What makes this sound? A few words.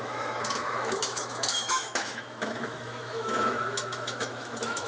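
clinks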